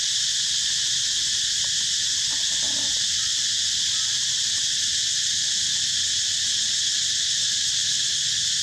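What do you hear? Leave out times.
Dense, steady insect chorus shrilling without a break.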